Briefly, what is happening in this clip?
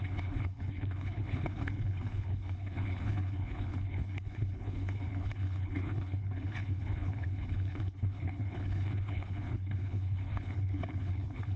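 Steady low rumble of a rolling bicycle picked up through a seat-post-mounted GoPro Hero 2 in its housing: wind and tyre-on-pavement vibration blend into a constant deep hum.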